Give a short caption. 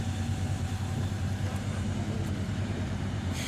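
Heavy diesel construction machinery running with a steady low engine rumble.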